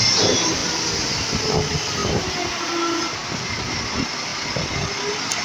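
Front-loader garbage truck running at idle with its hydraulics, while its lift forks work a steel commercial bin, giving irregular metal clanks and knocks over the engine's rumble.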